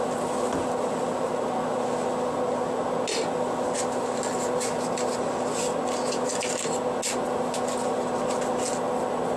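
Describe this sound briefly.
Scattered sharp clicks and knocks of objects being handled on a wooden workbench.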